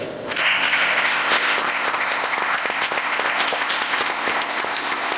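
Audience clapping, starting suddenly about half a second in and continuing steadily as a dense patter of many hands.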